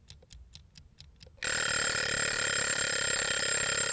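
A clock ticking quickly, then about one and a half seconds in a loud alarm-clock ring cuts in and holds steady.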